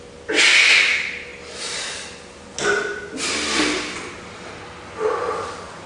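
A weightlifter breathing hard and forcefully through a heavy set of sumo deadlifts: sharp breaths and exhalations every one to two seconds, some with a short grunt. The loudest breath comes about half a second in. The set is 13 reps with 152 kg taken close to failure.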